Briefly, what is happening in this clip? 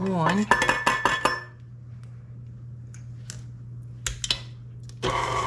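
A spatula scrapes and clatters against a steel mixing bowl.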